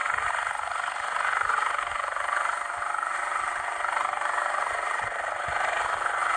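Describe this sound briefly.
Kawasaki OH-1 scout helicopter hovering: a steady rushing noise of its turbine engines and rotors, heard with little low end and no distinct blade beat.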